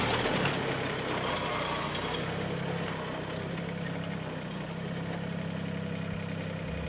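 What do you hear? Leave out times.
Mahindra 1626 compact tractor's three-cylinder diesel engine running.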